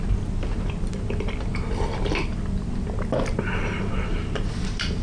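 Close-miked chewing of a soft fruit jelly candy, with soft wet mouth sounds and two sharp clicks, one about three seconds in and one near the end.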